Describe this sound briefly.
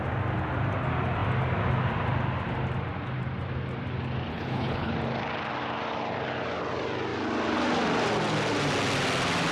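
North American B-25J Mitchell's twin Wright R-2600 radial engines at takeoff power as the bomber climbs out.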